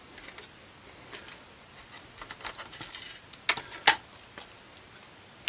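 Hands moving small plastic kit parts and a clear plastic parts box: scattered light clicks, rattles and rustles, with the sharpest clicks about three and a half seconds in and one more near the end.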